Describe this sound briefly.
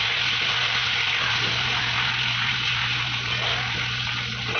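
Food sizzling as it fries in oil in a wok, stirred with a metal spatula.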